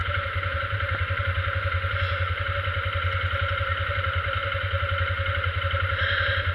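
Motorcycle engine idling steadily at a standstill, a low even pulse.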